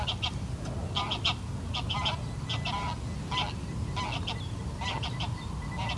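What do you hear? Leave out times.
A distant flock of geese honking, with many short calls overlapping throughout.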